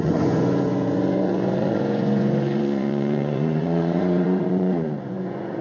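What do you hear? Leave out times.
Unmuffled exhaust of a 2007 Jeep Wrangler JK's 3.8-litre V6, running through a turn-down tip with no muffler.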